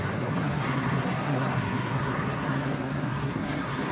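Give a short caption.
Road and engine noise inside a moving car's cabin.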